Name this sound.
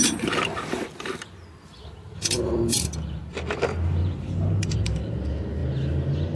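carburetor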